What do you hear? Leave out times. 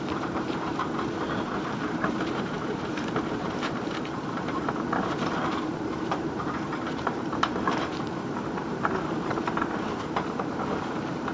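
Pet hamster rustling and scratching through bedding material in its cage: a steady patter of small scratches and crinkles with scattered sharper clicks.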